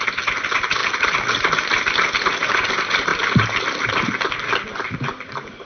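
Audience applauding, the clapping dying away near the end.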